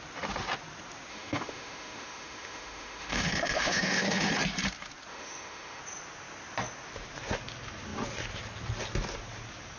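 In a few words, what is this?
baking tray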